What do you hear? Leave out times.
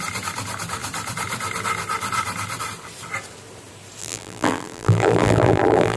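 Hands and test probes working on a circuit board: a quick run of about ten light ticks, a few clicks.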